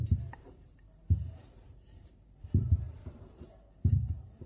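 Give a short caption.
Wooden rolling pin rolling out piadina dough on a floured tabletop.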